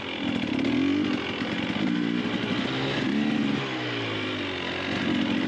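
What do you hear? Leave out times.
KTM 300 XC TBI two-stroke dirt bike engine revving up and down again and again as the throttle is worked while riding a muddy woods trail.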